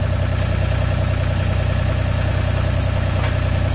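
Gehl turbo skid steer loader's engine running steadily with its forks raised, with a faint single clank about three and a half seconds in.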